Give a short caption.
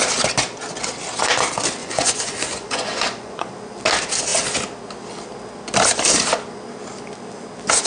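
Spoon scooping flour into a metal measuring cup, with irregular soft scrapes and light taps separated by quiet gaps as each cup is filled, leveled off and tipped into the mixing bowl.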